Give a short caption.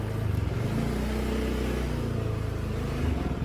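Small motorcycle engine running at low speed, its pitch rising and falling with the throttle.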